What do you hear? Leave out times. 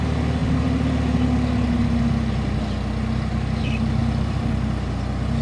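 Tractor engine running steadily under load, driving a rear-mounted rotary tiller through wet, muddy soil.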